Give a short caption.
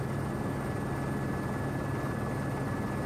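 Helicopter in forward flight heard from inside the cabin: the steady, loud drone of the rotor and engine with a steady high whine over it.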